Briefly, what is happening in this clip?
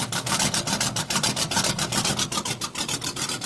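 4x4 pickup truck's engine running straight-piped, its mufflers cut off so the exhaust is open.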